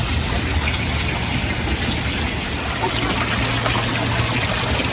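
Water pouring steadily from lion-head spouts of a wall fountain and splashing into a shallow pool.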